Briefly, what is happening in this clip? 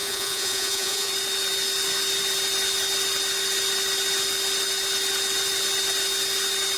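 Metal lathe running steadily while a boring bar cuts the bore of an aluminum spacer.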